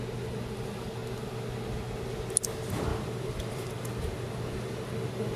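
Steady low machine hum, with one short sharp click a little before halfway.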